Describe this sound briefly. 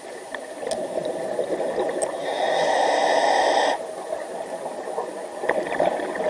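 Scuba diver breathing through a regulator underwater: a slow, regular cycle of regulator hiss and exhaled bubbles.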